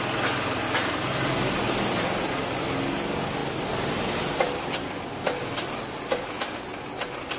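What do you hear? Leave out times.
Petrol rental go-kart engines running in an enclosed karting hall: a steady mechanical drone.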